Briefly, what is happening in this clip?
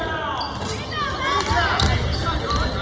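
Basketball being dribbled on a hardwood gym floor, with repeated bounces, under players' voices calling out during play, all echoing in a gymnasium.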